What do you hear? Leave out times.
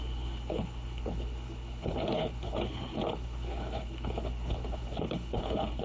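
Small metal charm pendants clinking and jangling against each other as a hand spreads and sorts them on a cloth mat.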